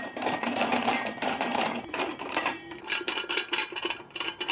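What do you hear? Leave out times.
Stainless steel parts of a vertical sausage stuffer clanking, clinking and ringing as the canister is taken out and handled.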